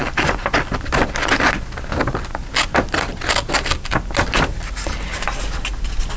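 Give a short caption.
Sheets of paper being handled on a cutting mat: scattered light rustles and small clicks.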